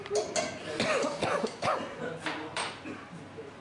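A handful of sharp clinks and knocks of glassware being handled in a bowl of liquid nitrogen, mixed with indistinct voices and chuckling in the first couple of seconds.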